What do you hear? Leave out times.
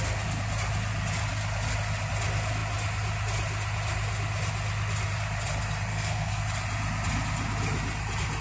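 Hino tronton truck's diesel engine idling steadily.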